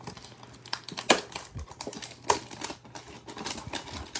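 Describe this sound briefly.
The plastic wrapping on a stack of trading cards is crinkled and torn open by hand, in irregular crackling bursts with sharp snaps.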